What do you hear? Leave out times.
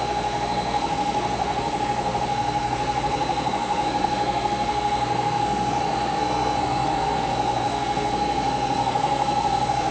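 Plastic filament extrusion line running: a steady machine hum from its electric drive motors, with a constant high whine on top.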